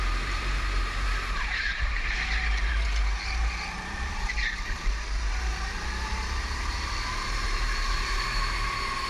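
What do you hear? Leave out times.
Go-kart heard from on board at speed, its motor pitch rising along the straights and falling into the corners, over a heavy low rumble of vibration and wind.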